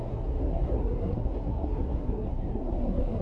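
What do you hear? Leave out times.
Steady, muffled rush of airflow buffeting a GoPro microphone on a hang glider in flight.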